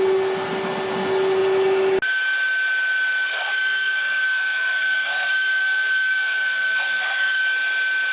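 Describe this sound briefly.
CNC router spindle running at a steady high whine, with the hiss of dust extraction, while an engraving bit cuts a crosshatch pattern into a wooden block.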